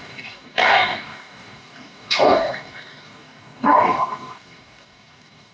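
Three short, sharp bursts of a person's voice about a second and a half apart, each starting suddenly and dying away quickly, the first the loudest.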